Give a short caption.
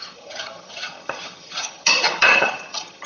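A metal spoon stirring and scraping a paste of ground spices, herbs and oil against a ceramic plate in short repeated strokes.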